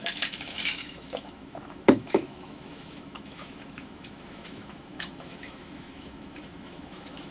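A drink taken from a glass of americano. The glass is then set down on the wooden table with two sharp knocks about two seconds in, followed by faint clicks and rustles as a roasted sweet potato is picked up and handled.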